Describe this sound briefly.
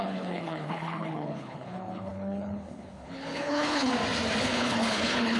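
Rally car engines revving hard through a tight slalom course, one car after another. The pitch climbs and drops again and again with gear changes and throttle lifts between chicanes.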